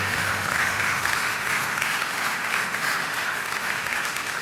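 Congregation applauding, a steady crackle of many hands clapping.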